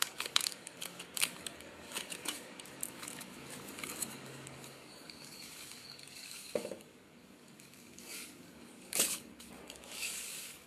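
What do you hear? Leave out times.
Foil inner pack of a cardboard tea carton crinkling as it is handled.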